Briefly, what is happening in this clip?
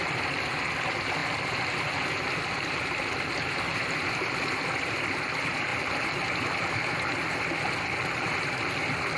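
Small mountain creek running over rocks: a steady, even rush of flowing water.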